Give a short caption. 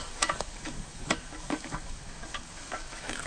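Wood campfire crackling, with irregular sharp pops and clicks over a low hiss.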